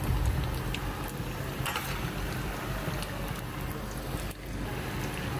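Hot oil sizzling steadily as breaded chicken pieces deep-fry in a karahi, with scattered small crackles and pops.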